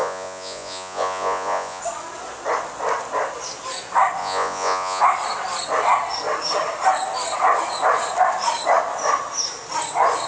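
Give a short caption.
Dogs barking and yipping over and over, with short lulls.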